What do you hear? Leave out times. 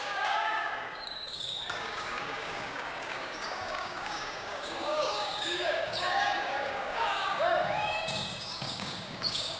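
Basketball gym during a game: a basketball bouncing on the hardwood court under a mix of crowd and player voices echoing in the hall.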